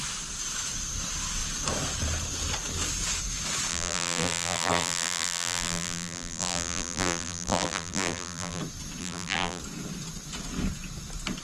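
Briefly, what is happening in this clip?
Household handling sounds: rustling of plastic bags and cloth, light clinks and knocks, and footsteps on a concrete floor.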